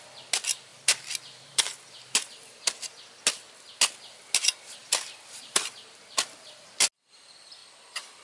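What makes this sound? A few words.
hoe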